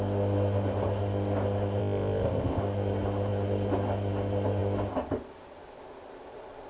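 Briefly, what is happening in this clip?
Hotpoint Ultima WM72/76 washing machine's drum motor running with a steady low hum as the drum tumbles the wash.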